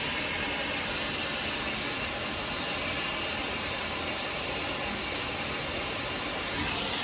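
Shark Airstyler running with its curling-barrel attachment: a steady hiss of blown air as the barrel wraps and dries a section of damp hair.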